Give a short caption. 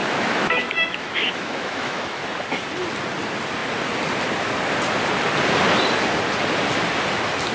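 Sea waves washing onto the shore.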